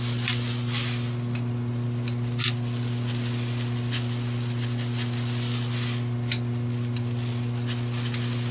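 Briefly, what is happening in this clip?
Fine craft sand trickling from a plastic bag onto a rock-covered candle, a faint hiss broken by three sharp ticks, over a steady electrical hum.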